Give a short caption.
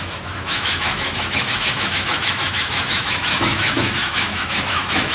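Wet cloth scrubbing the frame of a baby swing bassinet in quick back-and-forth strokes.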